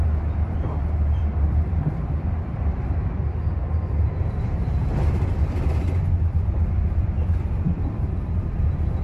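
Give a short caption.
Interior noise of a 2006 NABI 40-LFW transit bus underway: its Cummins Westport C Gas Plus natural-gas engine and Allison B400R automatic transmission give a steady low rumble under road noise.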